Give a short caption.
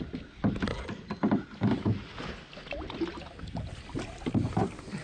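Irregular splashing and slapping of water against the side of a fishing boat, with a small shark at the surface beside the hull.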